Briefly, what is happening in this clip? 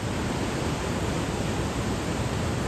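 Steady rushing of a muddy mountain river in flood, churning through rapids.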